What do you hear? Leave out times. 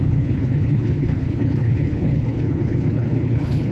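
Steady low hum inside a light-rail train standing at a station, from the car's running equipment.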